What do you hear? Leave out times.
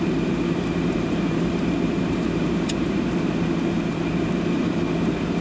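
Steady interior noise of a car driving through city streets, heard from inside the cabin: engine and tyre noise under a constant low hum.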